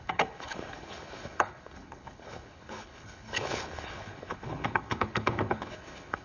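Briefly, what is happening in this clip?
Motorbike engine side casing (stator cover) being worked loose by hand: scattered metallic clicks and scrapes.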